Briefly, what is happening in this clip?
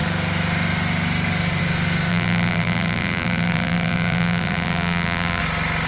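Valpadana walk-behind tiller with a Lombardini 8 hp, 359 cc engine, running steadily under load as it works the soil.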